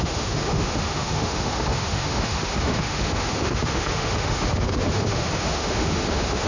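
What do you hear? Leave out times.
Steady hiss of steam and running noise inside the cab of Nickel Plate Road 765, a 2-8-4 Berkshire steam locomotive, with irregular faint knocks under the hiss.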